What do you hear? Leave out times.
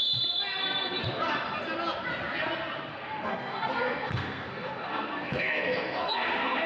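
Volleyball match sounds in a large echoing sports hall.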